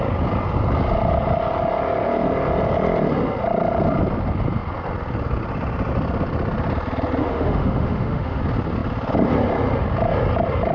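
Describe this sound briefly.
Yamaha dirt bike on the move along a trail, heard from on board: loud, rough noise from the ride and the ground.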